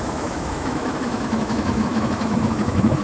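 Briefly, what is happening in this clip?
Hydrodyne ski boat's engine running steadily at low speed.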